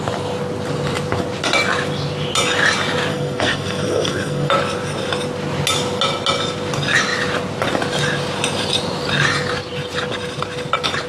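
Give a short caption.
Metal spoon stirring a dry flour-and-cornstarch mix in a glass bowl: soft scraping with irregular clinks of the spoon against the glass.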